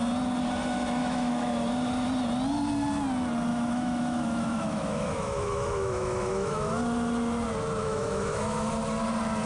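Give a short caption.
FPV quadcopter's brushless motors and propellers whining, the pitch rising and falling as the throttle changes through turns, heard from the onboard camera with wind noise underneath.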